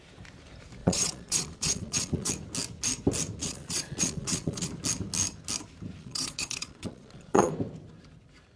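Socket ratchet wrench clicking at an even pace, about four clicks a second, as it works loose a stiff, rusty brake-pad retaining pin on a motorcycle rear brake caliper. A single louder knock follows near the end.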